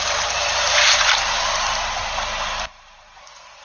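A car tyre squashing a plastic bag of water beads on wet concrete: a steady wet squishing with two sharp pops a little after a second in as the bag gives way. The sound cuts off suddenly about three seconds in.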